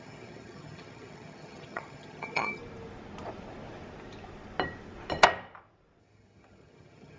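Kitchen utensils clinking against a glass mixing bowl as a cheesecake mixture is stirred. About half a dozen separate clinks come in the middle, the loudest one a little past five seconds in.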